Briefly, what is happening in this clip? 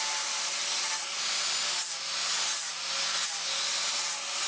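Electric angle grinder with a sanding disc running against the carved wood, a steady high whine over a rasping grind.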